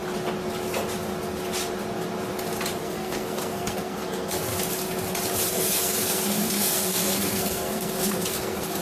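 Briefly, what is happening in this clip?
Steady mechanical hum from a kitchen appliance.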